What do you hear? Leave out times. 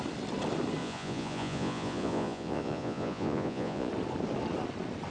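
Wind buffeting the microphone in a steady rumble, over small waves washing in shallow sea water.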